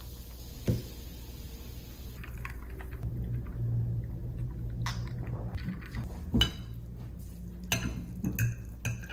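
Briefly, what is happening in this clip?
Kitchen handling sounds.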